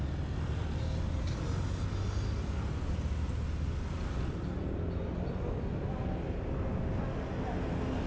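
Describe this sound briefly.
Motorcycle on the move: a steady low engine rumble and road noise, with street traffic around it.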